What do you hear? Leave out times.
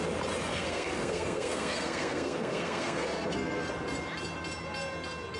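Grade-crossing bell ringing steadily while a Coaster push-pull commuter train, led by an F40PH diesel locomotive, approaches and sounds its horn.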